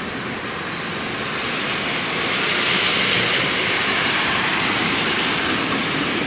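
Freight train approaching: a steady rumble and rail noise from an EH500 electric locomotive and its container wagons, swelling a little around the middle.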